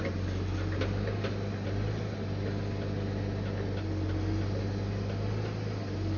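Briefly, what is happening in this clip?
Forklift engine running as the machine drives and manoeuvres, its pitch rising and falling with the throttle.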